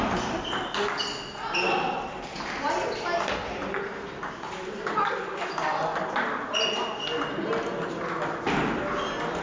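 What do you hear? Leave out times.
Table tennis balls clicking off paddles and tables in rallies, the near table's hits mixed with the irregular pinging of balls from many other tables in a large hall. Voices chatter in the background.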